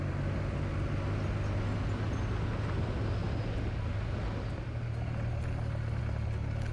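Motorcycle engine running steadily under way, a low even hum mixed with rushing wind and road noise. A short dip in level about four and a half seconds in; after it, light ticking, as the bike rolls on gravel.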